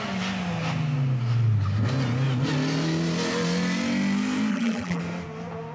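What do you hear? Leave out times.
Racing car engines on a slalom course, revving hard and backing off over and over, so the engine note keeps climbing and falling as the cars accelerate and brake between the cones.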